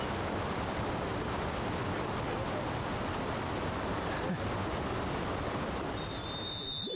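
Steady rushing of a mountain river. A high-pitched squeal comes in near the end.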